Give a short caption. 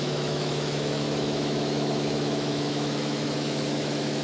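Mooney 201's four-cylinder Lycoming engine and propeller running steadily at cruise power (about 55%), heard inside the cabin with a constant rush of airflow over the airframe.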